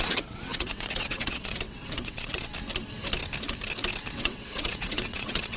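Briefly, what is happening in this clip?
Computer impact printer printing a listing onto continuous fanfold paper.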